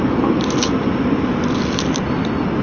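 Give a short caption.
A few short, sharp clicks from a small knife cutting food held in the hand, over a steady background noise.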